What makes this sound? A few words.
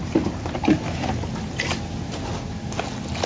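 trowel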